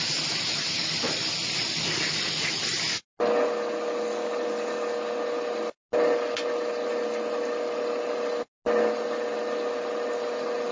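Aerosol can of etch primer spraying in a steady hiss for about four seconds. Then a steady mechanical hum with a single click in it, cut off briefly twice.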